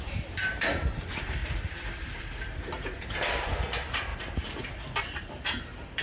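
Scattered metal knocks and scrapes of steel scaffold pipes being handled, over a steady low rumble: a few short clanks about half a second in and a cluster near the middle.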